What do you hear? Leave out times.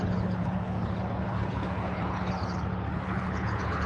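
Steady low vehicle hum.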